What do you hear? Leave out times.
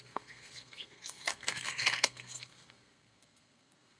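Washi tape being handled on a paper planner.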